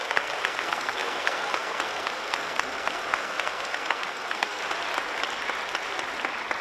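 Audience applauding, a dense clatter of many hands clapping that thins out near the end.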